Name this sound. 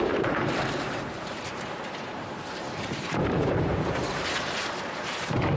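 explosion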